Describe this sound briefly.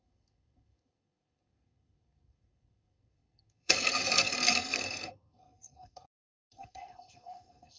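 Hushed whispering between hunters.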